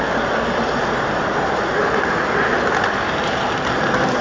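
Steady running noise of an HO-scale model train carrying the camera along the track, with a few sharp clicks from the wheels and track.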